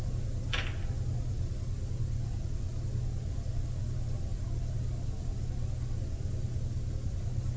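Steady low rumbling hum with a faint constant high-pitched whine over it. A brief scratchy rustle comes about half a second in.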